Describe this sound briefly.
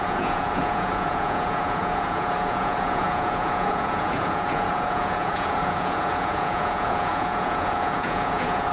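Moving passenger train heard inside its rear coach.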